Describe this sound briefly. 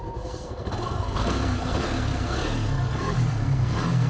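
Suzuki Gixxer SF single-cylinder engine idling after a start.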